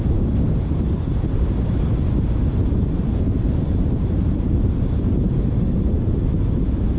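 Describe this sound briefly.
Steady low road and wind noise of a car driving.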